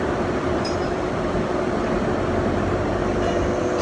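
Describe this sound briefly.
Heavy engine lathes running in a machine-shop hall.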